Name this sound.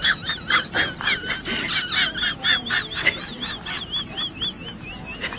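cat licking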